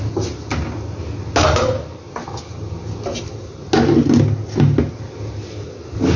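Dishes and kitchen containers being picked up and set down on a counter: a handful of knocks and clatters, the loudest about one and a half seconds in and again around four seconds in, over a low steady hum.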